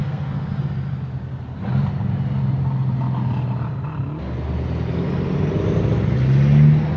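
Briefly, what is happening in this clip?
Heavy diesel trucks with open straight exhaust pipes driving past, one a Scania V8.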